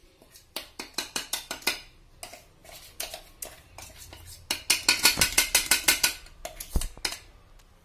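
Spoon and jar clicking and scraping against a stainless steel bowl as powder is tipped in and stirred. The clicks come in quick runs, densest about halfway through, with one louder knock soon after.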